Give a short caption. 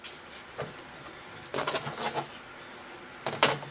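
Small picture frame being closed up: several sharp clicks as its backing is pressed in and the clips on the back are pushed down. Between the clicks, the frame and board scrape and rub against the tabletop.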